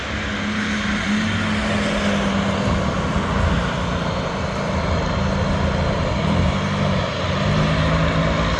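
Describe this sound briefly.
Twin turboprop engines of a distant Fokker 50 running with a steady propeller drone.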